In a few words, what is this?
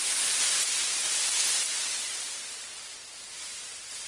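woodworking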